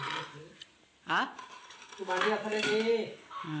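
Steel cookware and utensils clinking and clattering as they are handled, with one sharp metallic clank about a third of the way in. Voices talk over it.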